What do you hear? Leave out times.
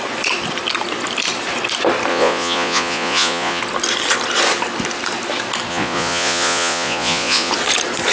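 Close-up eating sounds.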